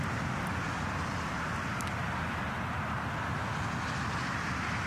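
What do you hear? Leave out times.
Motorway traffic noise: an enormous, steady rushing and rumbling of many vehicles on the Autobahn.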